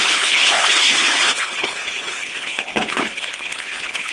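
Marinated chicken knee cartilage deep-frying in hot oil in an iron wok: a loud sizzle that eases about a second in to a softer bubbling crackle, with a few light clicks.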